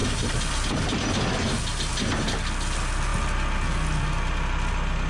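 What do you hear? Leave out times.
A heavy-equipment engine running steadily.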